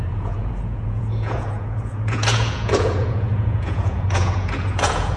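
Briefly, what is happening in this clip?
Half a dozen scattered knocks and taps ringing out in a large, echoing hall, over a steady low hum.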